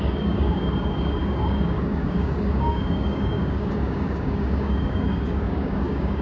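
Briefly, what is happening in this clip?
Running noise inside a JR West 223 series 2000 subseries electric train car, a motor car with Toshiba IGBT VVVF drive, at speed. A steady deep rumble of wheels on rails and running gear is heard, with a faint thin high tone that fades in and out.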